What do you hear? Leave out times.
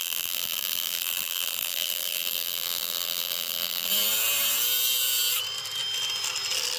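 Ryobi cordless angle grinder with a cut-off disc cutting through a miniature railway rail. The high motor whine drops and wavers under load as the disc bites into the metal.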